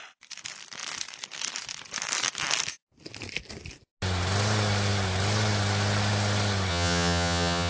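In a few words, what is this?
engine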